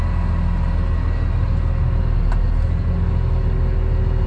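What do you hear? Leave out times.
Diesel engine of a CAT D6 crawler dozer running steadily, heard from inside the cab while the machine is driven.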